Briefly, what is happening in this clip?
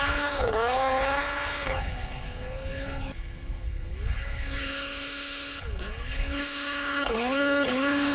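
Snowmobile engine revving hard and easing off again and again as the sled carves across the snow, its pitch sweeping up and down several times.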